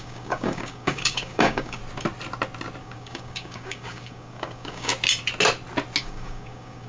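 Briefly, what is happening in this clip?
Plastic shrink wrap being slit with a blade and pulled off a boxed graded trading card, crackling in bursts, with sharp clicks as the box is handled.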